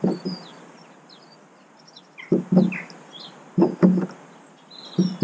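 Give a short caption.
Clusters of quick knocks and taps from a blackcap pecking at seed and fat on a mesh feeder tray, in four short bursts. Faint high bird chirps run underneath.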